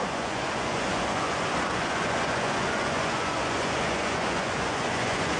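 FlowRider wave simulator: a thin, fast sheet of pumped water rushing steadily up the padded slope and spraying around a bodyboard riding on it.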